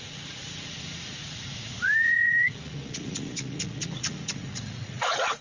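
A person whistles one short note that rises and then holds, about one and a half seconds in, followed by a quick run of about eight clicks. Near the end a caged dog barks aggressively in two loud, harsh bursts, teeth bared, over a steady low hum.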